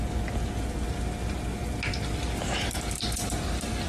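Puff puff dough balls frying in hot oil: faint bubbling with a few sharp crackles, the loudest a little after three seconds in, over a low steady hum.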